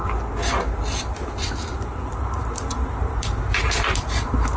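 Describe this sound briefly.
Light clicks and rattles of small metal-and-plastic multimeter test-lead attachments being handled and pushed onto a test probe.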